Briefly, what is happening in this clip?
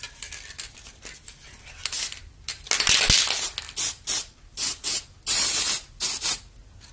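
Aerosol can of CRC silicone mold-release spray giving about a dozen short hissing bursts, coating the molds so the rubber will release when it sets.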